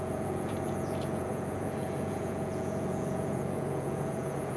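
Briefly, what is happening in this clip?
Insects chirring steadily in a forest, with a few short bird chirps, over the low steady drone of an approaching diesel locomotive hauling a freight train.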